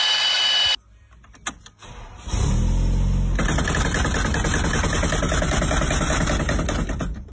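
For about a second, the high whine of a rotary tool working on a bare engine block, which then cuts off. About two seconds in, a car engine starts with a loud low rumble and runs loud and rough with a heavy rattle, the loose steering-column cover shaking. The noise eases near the end.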